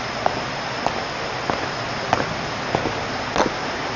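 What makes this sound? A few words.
footsteps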